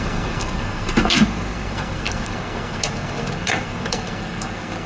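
Light clicks and taps from a smartphone's aluminium back cover and frame being handled, with a louder knock about one and a half seconds in and single sharp clicks every second or so after.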